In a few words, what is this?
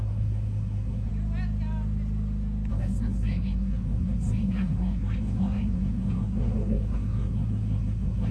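sports car engine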